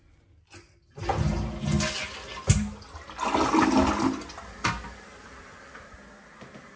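Toilet flushing: a loud rush of water for about four seconds, broken by two sharp knocks, then dropping to the quieter steady hiss of the tank refilling.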